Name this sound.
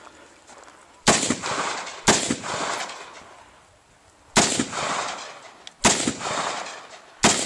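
rifle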